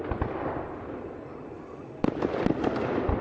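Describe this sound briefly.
Aerial fireworks going off one after another.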